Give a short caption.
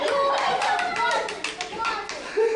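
Children's voices: chatter and calls from several kids at once, with a few short knocks.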